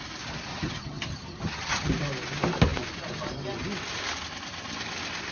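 Low, murmured voices, with one sharp click about two and a half seconds in, over a faint steady outdoor background hiss.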